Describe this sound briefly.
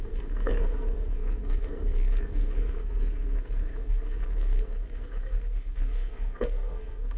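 Wind buffeting the microphone of a bicycle-mounted camera as a deep steady rumble, mixed with the noise of tyres rolling on a lane, with a few sharp knocks along the way.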